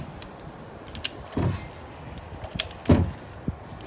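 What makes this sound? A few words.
cordless drill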